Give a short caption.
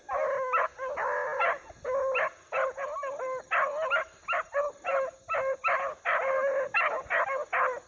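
A pack of beagles baying in rapid, overlapping barks while running a rabbit's trail.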